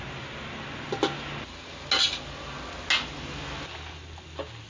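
Metal spatula scraping and knocking against an aluminium wok while water spinach is stir-fried, with three sharp strokes about a second apart over a low sizzle.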